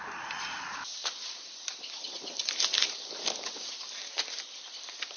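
Garden spade cutting and levering into soil and turf, a run of irregular crunches and scrapes.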